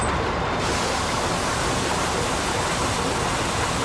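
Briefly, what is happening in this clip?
Inside a truck cab while driving: a steady diesel engine drone mixed with tyre and road rumble.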